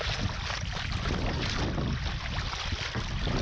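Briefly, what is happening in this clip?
Wind buffeting the microphone with a low, gusting rumble, over choppy sea water slapping and splashing against a sea kayak's hull as it is paddled along.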